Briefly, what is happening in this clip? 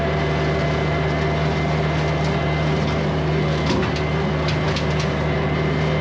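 Kubota B2150 compact tractor's diesel engine running steadily under load while it drives a rotary brush cutter mower. Scattered short cracks and snaps of brush and sticks being cut come through over the engine now and then.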